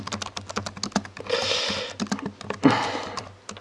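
Rapid, irregular light clicks, with two short hissing noises about one and a half and three seconds in.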